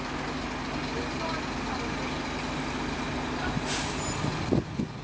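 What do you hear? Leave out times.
Scania N230UD double-decker bus with its five-cylinder diesel pulling away, the engine running with a steady note.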